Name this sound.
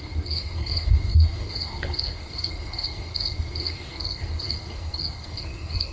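insect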